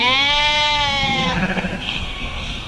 Beselich, Niedertiefenbach - sheep-run at night
meadow with sheep near forest, night ambience
(Sony PCM D50)
Germany, July 2012